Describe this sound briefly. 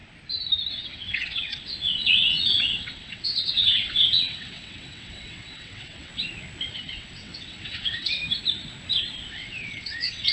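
Several songbirds singing at once in woodland, a busy chorus of short chirps, trills and whistles.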